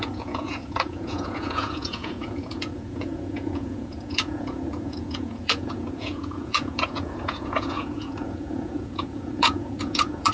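Small plastic clicks and snaps as a Siemens Landis termination module's plastic parts are pressed and snapped back together onto its circuit board, scattered at first and coming quickly in a cluster about nine seconds in, over a faint steady hum.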